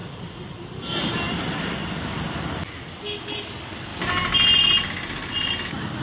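Street traffic with engines running and a vehicle horn honking about four seconds in, the loudest sound in the stretch.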